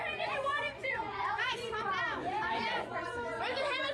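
Children's voices talking over one another, a steady stretch of overlapping chatter with no clear words.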